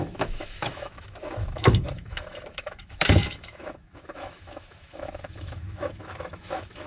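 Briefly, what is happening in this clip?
Parts of a cast-iron wood stove being handled and loaded into the back of a van: irregular knocks, thuds and scrapes, a few of them sharp and loud, over a low steady rumble.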